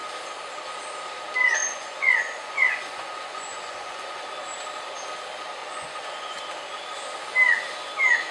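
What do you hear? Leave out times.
Forest ambience with a steady high-pitched hum and faint high chirps. Over it a bird gives short, falling whistled notes.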